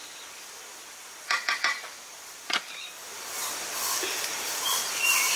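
A metal spoon knocks three times in quick succession against the rim of an aluminium pot of cooked rice, then once more about a second later. After that comes outdoor ambience with birds chirping.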